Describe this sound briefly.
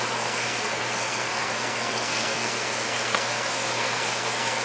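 Steady hiss of a sauté pan simmering: chicken and vegetables cooking in white wine as it reduces, with a low steady hum underneath.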